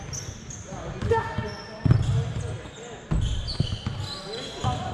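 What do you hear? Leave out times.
Indoor soccer game: players' indistinct shouts and calls mixed with repeated thuds of the ball being kicked and bouncing on the turf.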